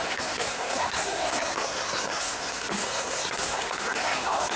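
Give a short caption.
Footsteps crunching on a gravel path, irregular short steps, with other people talking faintly in the background.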